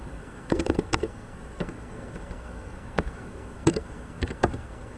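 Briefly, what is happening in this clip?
Typing on a computer keyboard: irregular keystroke clicks, some in quick runs of several keys, with short pauses between.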